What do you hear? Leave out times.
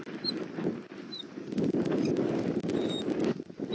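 Wind gusting on the outdoor nest-cam microphone, with rustling and light knocks from the stick nest as the adult bald eagles move about.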